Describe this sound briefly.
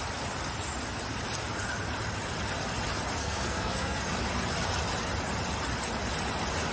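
Single-jet fountain steadily splashing into its pool.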